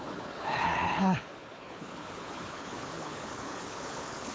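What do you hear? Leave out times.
Rushing mountain stream water, a steady hiss that slowly grows louder.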